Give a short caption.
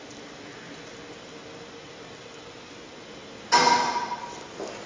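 Hydraulic elevator car running down with a low, steady hum.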